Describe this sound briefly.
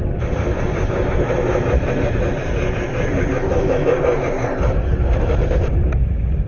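Scroll saw running with a steady low hum, its reciprocating blade cutting through a wooden panel in two long stretches.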